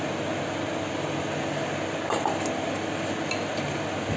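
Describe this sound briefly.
Steel ladle stirring and scooping liquid in a stainless steel bowl, clinking against the bowl several times.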